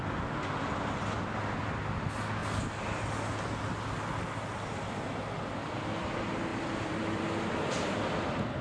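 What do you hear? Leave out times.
Road traffic passing on a busy highway, swelling and fading as cars and trucks go by.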